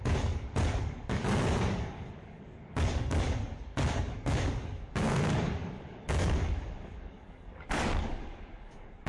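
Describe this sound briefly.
Daytime aerial firework shells bursting overhead: sharp, loud bangs, each trailing off in a rolling echo.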